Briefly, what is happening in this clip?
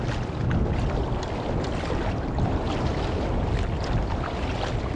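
Wind noise on the microphone over the wash of small breaking waves and the splash of kayak paddle strokes, as a kayak is paddled out through the surf.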